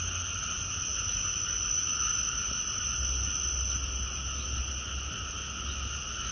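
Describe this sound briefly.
Steady insect chorus: a continuous high-pitched buzz over a fainter, lower buzzing band.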